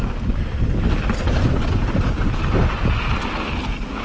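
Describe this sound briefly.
A mountain bike descending a dirt flow trail at speed: wind rushing over the action camera's microphone and tyres rolling on the trail surface.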